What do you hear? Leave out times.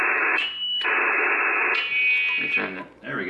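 HF amateur radio receiver audio on the 40-metre band: a distant single-sideband station's voice coming through a steady hiss of band noise, with thin, narrow audio and no highs.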